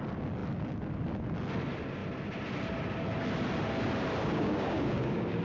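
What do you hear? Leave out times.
Dubbed battle soundtrack.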